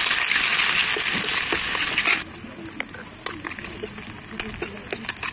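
Chopped onions sizzling loudly in hot oil in an iron kadhai. The sizzle drops away suddenly about two and a half seconds in, leaving a metal spoon scraping and clicking against the pan as the onions are stirred.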